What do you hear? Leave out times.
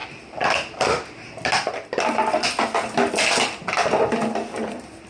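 Small dogs biting and crushing an empty plastic bottle.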